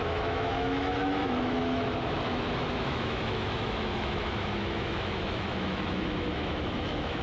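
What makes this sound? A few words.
motorcycle exhaust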